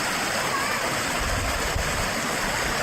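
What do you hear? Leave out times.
Shallow mountain stream running over stones, a steady rushing of water.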